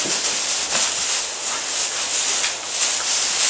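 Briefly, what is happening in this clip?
Rustling and shuffling in deep straw bedding as a Clydesdale foal's hooves and a person's feet move through it, with a few soft thuds.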